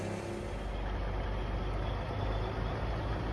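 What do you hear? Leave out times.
Diesel engine of a cabover semi truck revving, its pitch rising slightly before fading.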